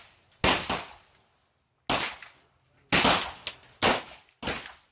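Gunshots on a shooting range: a string of sharp reports at uneven intervals, each ringing out briefly before it fades.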